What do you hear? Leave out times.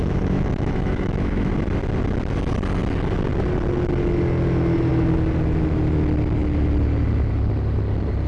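Ducati Streetfighter motorcycle engine under way.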